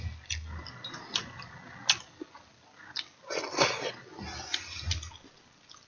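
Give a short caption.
Eating sounds at a table: chopsticks and a ladle clicking against ceramic bowls and a pot.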